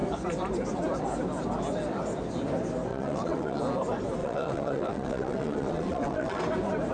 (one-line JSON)
{"title": "frankfurt/main: matthias-beltz-platz - the city, the country & me: in front of a kiosk", "date": "2015-06-04 22:04:00", "description": "people enjoying a beer at a small kiosk\nthe city, the country & me: june 4, 2015", "latitude": "50.13", "longitude": "8.69", "altitude": "128", "timezone": "Europe/Berlin"}